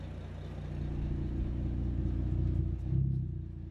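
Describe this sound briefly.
Holden Commodore with an aftermarket exhaust idling.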